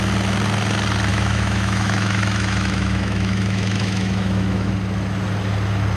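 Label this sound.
propeller airplane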